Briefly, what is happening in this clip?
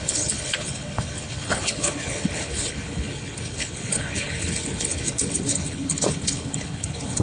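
Meat cleaver clicking and tapping against a wooden log while pork skin and fat are sliced by hand.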